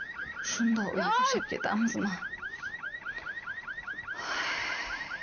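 Car alarm sounding a rapid repeating warble, about five rising-and-falling chirps a second, with a brief hiss about two-thirds of the way through.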